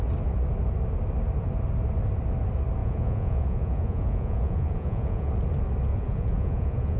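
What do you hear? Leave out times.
KTX high-speed train heard from inside the passenger carriage while running.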